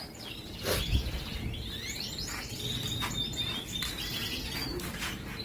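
Many caged canaries singing at once: overlapping chirps, quick trills and twittering. A sharp knock about half a second in.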